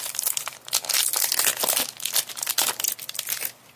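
Foil Pokémon booster pack wrapper crinkling and being torn open, a rapid run of crackles that stops about three and a half seconds in.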